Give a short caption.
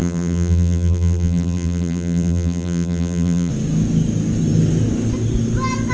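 Steady low rumble of motor vehicle engines.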